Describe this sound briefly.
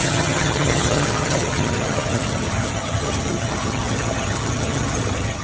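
Water pump running with a steady hum, and aerated water bubbling in a live bait tank.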